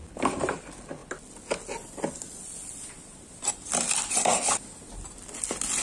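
Knife cutting through a crisp toasted sandwich on a wooden board: a cluster of short rasping crunches, loudest about three and a half to four and a half seconds in, after fainter scattered clicks and rustles.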